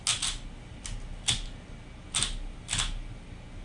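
Plastic Valk 3x3 speedcube being turned by hand: about six faint clicks as its layers snap through a short run of turns.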